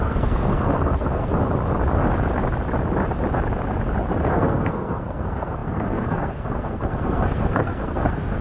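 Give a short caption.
Safari vehicle driving, a steady rumble of engine and road noise with wind buffeting the microphone.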